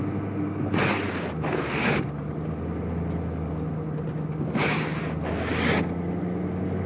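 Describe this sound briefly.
Inside a car moving slowly on snow: a steady engine hum, with the windshield wipers sweeping across the glass.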